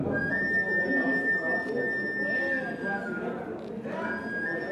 San Pedro La Laguna, Guatemala - Ramos